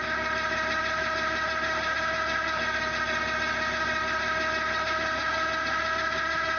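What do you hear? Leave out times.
Tractor-mounted hydraulic auger piling machine, driven by a Massey Ferguson 9500 tractor, running steadily under load as it drills into soil, with a constant high whine over the engine.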